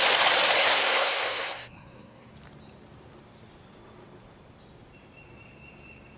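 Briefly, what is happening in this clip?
Small creek waterfall.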